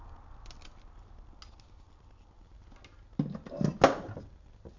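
Handling noise while a power adapter's cable is plugged into a plastic base station: a few light clicks, then a burst of knocks and rustling about three and a half seconds in. The loudest knock comes about four seconds in.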